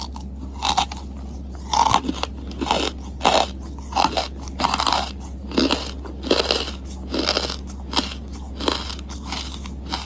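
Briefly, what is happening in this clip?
Close-miked biting and chewing of hard charcoal chunks.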